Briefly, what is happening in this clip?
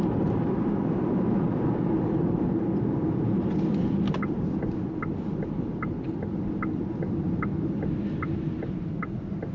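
VW ID.7 electric car driving.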